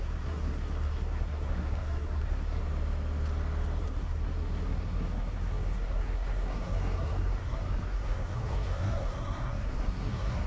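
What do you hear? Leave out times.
1974 BMW 2002's M10 two-litre four-cylinder on a Solex 40 PHH carburettor, running under way with road noise.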